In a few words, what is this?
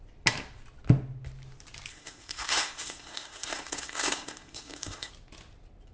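foil wrapper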